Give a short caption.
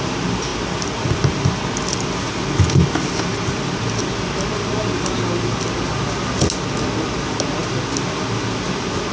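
Scattered small metallic clicks and taps as hand tools and fingers work on a mobile phone's circuit board and metal frame, over a steady background hiss.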